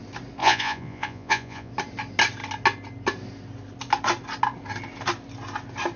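A pry bar scraping and clinking inside a cut-open Harley-Davidson stock exhaust muffler, knocking loose the remnants of the catalytic converter: irregular sharp metallic clicks and scrapes, over a steady low hum.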